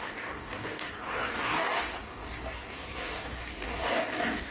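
A red plastic bowl scraping and rustling on a floor mat as a baby monkey grabs and tilts it. There are two short scrapes, one about two seconds in and one near the end.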